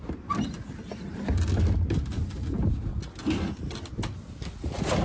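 Thule Force rooftop cargo box being unlocked with its key and its plastic lid lifted open: a run of irregular clicks, knocks and rattles, with a low rumble about one and a half seconds in and a louder knock about four and a half seconds in.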